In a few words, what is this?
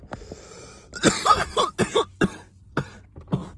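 cough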